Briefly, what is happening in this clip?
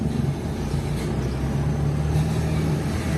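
Car engine running steadily while driving, with road noise.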